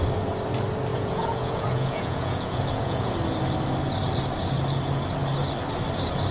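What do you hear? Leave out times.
Steady engine, tyre and wind noise inside a police cruiser running at over 100 mph, keeping an even level throughout.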